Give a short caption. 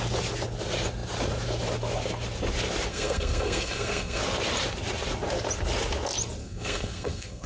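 Paper towel wiping and rubbing over a projector's plastic case, a continuous crinkly rustle.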